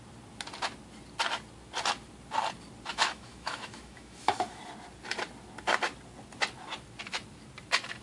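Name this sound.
gears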